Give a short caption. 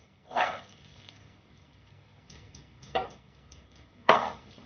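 A metal spoon clinking and scraping against a glass serving plate as soft halwa is pressed into shape.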